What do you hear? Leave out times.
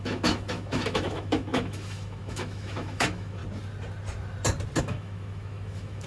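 Kitchenware being handled: metal bowls and utensils knocking and clattering.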